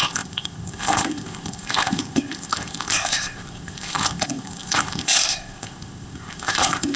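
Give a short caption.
Hands squeezing and kneading clear jelly slime.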